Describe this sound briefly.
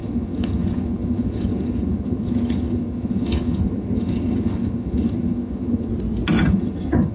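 A metal fork raking through cooked rice in a stainless steel saucepan, with faint scraping ticks.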